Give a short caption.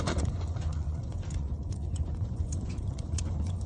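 Wood fire burning in a wood stove, crackling with scattered sharp pops over a steady low rumble.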